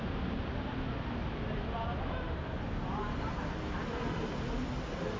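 Steady city street traffic noise with indistinct voices of people mixed in.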